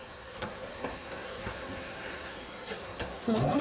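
Gas hob burner being lit: a few sharp, irregular igniter clicks over a steady hiss, as the knob is pressed again to relight a burner that went out.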